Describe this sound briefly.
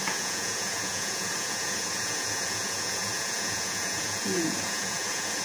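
KitchenAid stand mixer running steadily at about speed 6 while eggs are beaten into the butter and sugar, giving an even, unchanging hiss.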